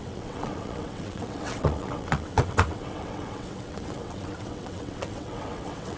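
Hands rolling up and pressing bread dough on a work surface: quiet handling sounds, with a quick run of four light knocks about one and a half to two and a half seconds in.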